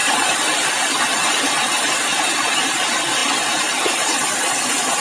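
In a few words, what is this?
ambient noise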